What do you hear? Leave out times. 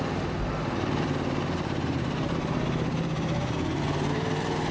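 Eight-wheeled armoured personnel carrier's engine running as it drives along the street.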